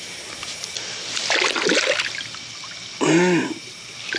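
Splashing and sloshing in shallow water and mud as a flathead catfish is set back into the river, in a few short bursts. A short grunt from the man comes about three seconds in.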